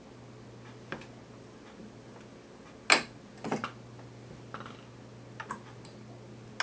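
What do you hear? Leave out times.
Scattered light metallic clicks and ticks, a dozen or so at uneven intervals, from the governor and valve-lockout gear of a scale-model Woodpecker hit-and-miss engine being turned over slowly by hand.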